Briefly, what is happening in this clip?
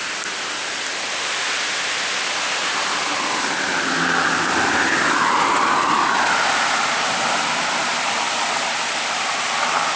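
Steady rushing noise throughout, with a road vehicle passing close by.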